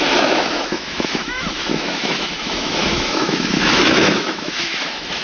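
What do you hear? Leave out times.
Snowboard sliding and scraping over packed snow, swelling and fading with each turn, with wind buffeting the camera microphone.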